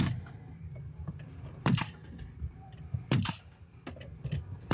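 A nail gun firing nails through trim into the wall. It fires five sharp shots roughly every second and a half, two of them close together near the middle.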